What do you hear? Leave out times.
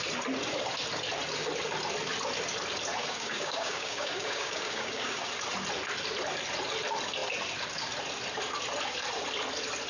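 Tap water running steadily into a metal bucket and a water-filled stone trough, with occasional small splashes and drips as a dog shifts about in the water.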